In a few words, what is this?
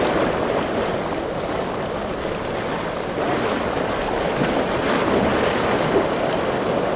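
waves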